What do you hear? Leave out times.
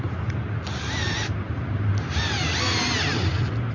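Bosch 12V cordless drill-driver driving screws into a steel cabinet hinge. It gives two runs of motor whine whose pitch wavers as the trigger is worked.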